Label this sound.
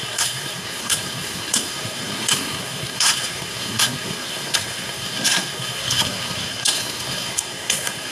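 hoe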